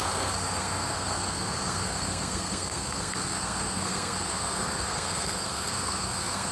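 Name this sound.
insects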